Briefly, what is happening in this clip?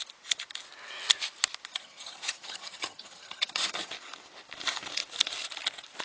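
Dense, irregular crackling and rustling clicks from a handheld camera being handled close to its microphone.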